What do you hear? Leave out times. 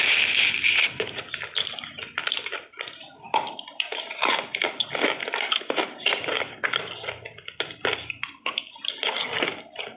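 Close-up chewing and crunching of hard chunks coated in chocolate spread: a run of short crackles and wet mouth sounds.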